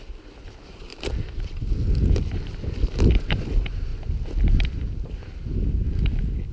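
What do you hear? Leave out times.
Footsteps pushing through brush and undergrowth, with scattered snaps and rustles of twigs and a low, uneven rumble of wind and movement on the camera microphone.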